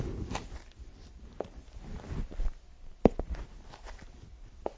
Tiptoeing over both linoleum and carpet.
tiptoe, walking, soft, shoes, steps, sneak, footstep, tile, floor, linoleum, carpet, walk, sneakers, footsteps